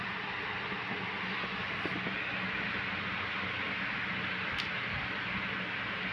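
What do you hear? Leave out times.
Steady whirring hiss of a fan-type machine running in the room.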